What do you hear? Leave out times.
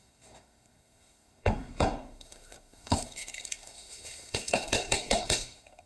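Food chopper chopping nuts, raisins and candied lemon peel: scattered knocks and clicks.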